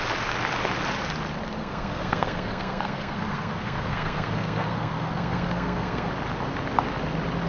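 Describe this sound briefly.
An off-road SUV's engine running at low revs, its pitch drifting up and down, under a steady rushing noise with scattered small ticks from tyres on rough ground.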